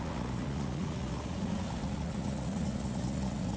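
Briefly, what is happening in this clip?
Ferrari F430 V8 engine running and revving, its pitch rising in several sweeps as it accelerates away, over the steady low running of engines close by.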